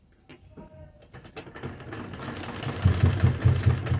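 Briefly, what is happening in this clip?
Domestic sewing machine stitching through layered fabric: a few clicks.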